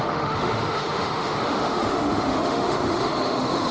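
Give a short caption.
British Airways Airbus A320-232's IAE V2500 turbofan engines on final approach, a steady jet noise as the airliner passes low overhead.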